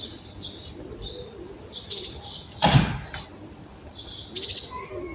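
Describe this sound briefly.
Small birds chirping, with short high calls that slide downward.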